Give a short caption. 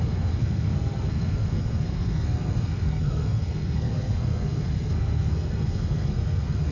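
Steady low rumble inside an Airbus airliner's cockpit as it rolls along the ground after landing.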